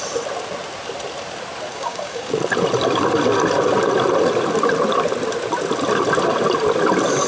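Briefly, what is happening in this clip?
Scuba diver breathing through a regulator underwater in slow, even cycles.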